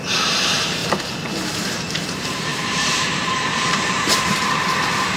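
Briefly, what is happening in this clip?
Osaka Metro Series 70 linear-motor subway car running through a tunnel, heard from inside a motor car: a steady running rumble with electrical whine.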